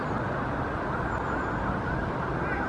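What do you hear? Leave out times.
Steady background rumble of distant traffic.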